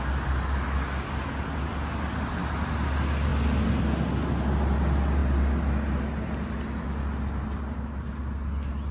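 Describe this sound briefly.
Road traffic passing alongside.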